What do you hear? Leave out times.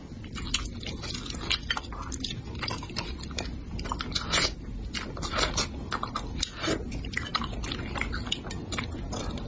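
Close-miked wet chewing, slurping and lip-smacking of a person eating spicy braised bighead carp head in sauce, a dense, irregular run of small smacks and clicks.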